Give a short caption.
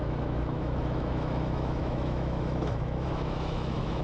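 Small scooter's engine running steadily while riding along a road, under a dense rush of wind and road noise.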